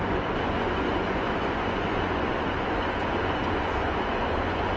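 Diesel multiple units idling at a platform: a steady engine rumble with a low hum, unchanging throughout.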